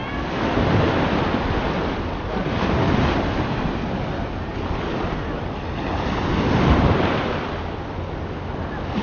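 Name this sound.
ocean waves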